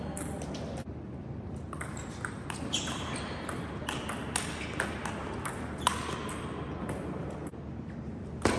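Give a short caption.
Table tennis rallies: the ball clicking off rubber bats and bouncing on the table in quick, irregular series of sharp pings, with the hall's reverberation.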